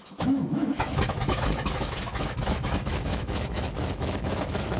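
1977 GMC truck's 400 small-block V8 being cranked by its starter: a short whine as the starter engages, then about four seconds of steady, rhythmic cranking that cuts off without the engine catching. The carbureted engine is starved of fuel after sitting for months, and the owner thinks it isn't drawing much fuel.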